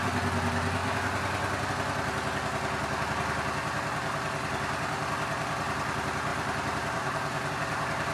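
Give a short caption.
2014 Yamaha Bolt R-Spec's air-cooled 942 cc V-twin motorcycle engine idling steadily.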